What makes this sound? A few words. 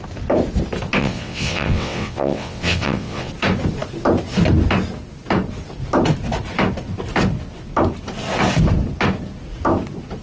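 knocking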